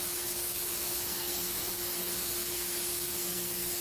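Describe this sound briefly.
CNC plasma torch cutting 5/8-inch steel plate.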